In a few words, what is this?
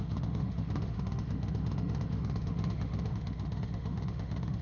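motorcycle engine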